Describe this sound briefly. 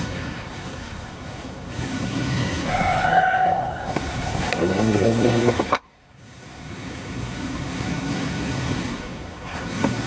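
Horn of an approaching WAG9 electric locomotive.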